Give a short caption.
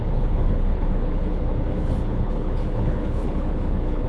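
Mercedes-Benz Citaro 2 city bus's diesel engine running under way.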